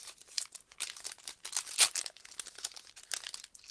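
Foil wrapper of a Pokémon Paldean Fates booster pack being torn open and crinkled by hand, with a string of irregular crackles. The sharpest one comes a little past the middle.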